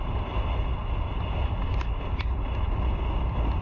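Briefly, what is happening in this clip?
Motorcycle riding at a steady speed: the engine running under a heavy rush of wind on the microphone, with road noise and scattered light ticks.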